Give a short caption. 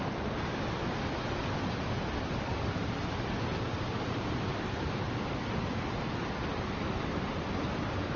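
Steady roar of a waterfall: a dense, unbroken rush of falling water.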